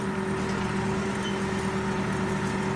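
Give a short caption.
Mahindra 4500 tractor's 45-horsepower diesel engine running loud and steady while pulling a wheel hay rake, with an unchanging drone.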